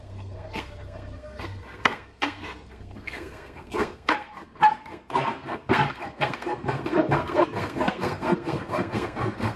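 Knife sawing through the wall of a large plastic water-cooler jug, the thin plastic scraping and crackling with each stroke. The strokes come quicker and louder from about three and a half seconds in, several a second.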